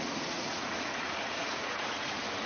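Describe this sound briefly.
Wind buffeting the camera microphone.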